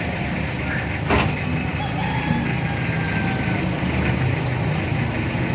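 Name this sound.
background noise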